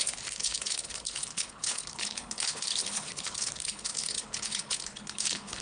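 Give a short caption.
A foil trading-card packet crinkles and crackles continuously as fingers twist and pull at it, trying to tear it open. The wrapper is tough and will not give.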